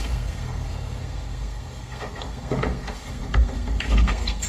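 A wooden door knocking and rattling softly against its frame as a cat paws and tugs at its edge from behind: faint scattered taps, with two soft thumps about three and a half seconds in.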